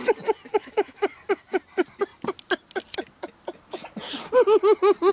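A person laughing hard in a long run of quick ha-ha pulses, about five a second, with a louder, higher-pitched bout of laughter near the end.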